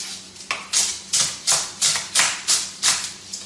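Kitchen knife chopping spring onions on a cutting board: a quick run of sharp knocks, about three a second, starting under a second in.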